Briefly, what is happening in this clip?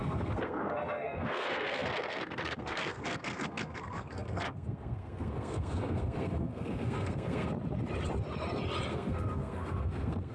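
Wind buffeting the microphone of a moving motorcycle, in gusts, over a steady rush of road and engine noise.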